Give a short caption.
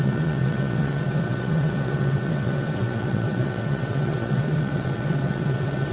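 Steady low electrical hum under an even hiss, with a few faint constant tones and no distinct events.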